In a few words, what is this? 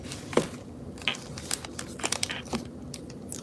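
paper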